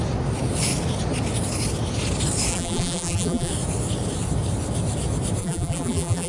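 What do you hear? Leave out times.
Small sea waves washing in and out over a sandy beach, with a steady gritty scratching of sand grains moved by the water.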